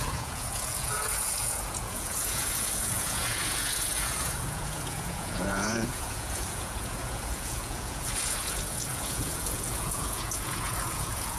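Steady outdoor background noise, a low even hiss with faint distant sounds, and one brief rising tone about six seconds in.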